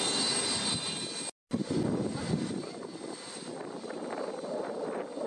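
Turbine whine from the parked Antonov An-225: a steady rushing noise with thin high-pitched tones. It cuts out briefly under one and a half seconds in and comes back as a lower, rougher rumble.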